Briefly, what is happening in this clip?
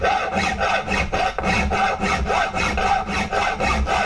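Hand file rasping across a steel lifting link held in a filing guide in a bench vice.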